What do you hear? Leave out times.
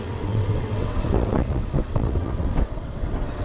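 Okamoto Monster octopus ride running, heard from aboard a spinning gondola: a steady low mechanical rumble with frequent rattling and knocking, and wind buffeting the microphone.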